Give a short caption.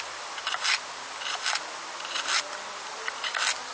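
Richard Kapeller survival knife chopping a carrot on a wooden board.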